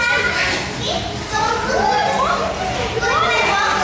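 Young children's voices at play: high calls and squeals, some rising in pitch.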